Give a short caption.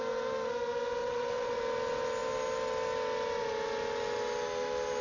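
Brushless motors and propellers of a QAV250 FPV racing quadcopter, heard from its onboard camera.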